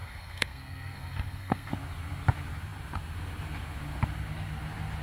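A football being kicked and bouncing on a hard outdoor court during a nohejbal rally: several sharp thuds a second or two apart, over a low steady hum.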